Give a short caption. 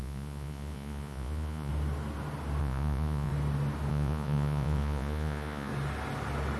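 Street traffic.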